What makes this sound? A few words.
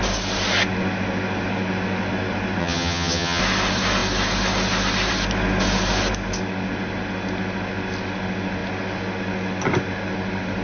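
airbrush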